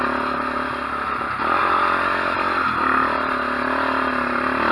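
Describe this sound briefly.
Quad ATV engine running while riding over grass, with occasional knocks and rattles.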